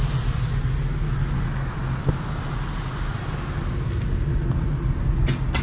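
A car driving, heard from inside the cabin: a steady low rumble of engine and road noise. There is a single light knock about two seconds in and two short clicks near the end.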